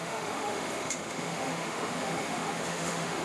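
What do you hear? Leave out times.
Light metal clinks of a utensil against a metal bowl and pan.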